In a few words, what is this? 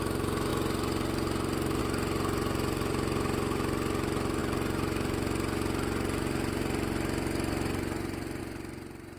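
engine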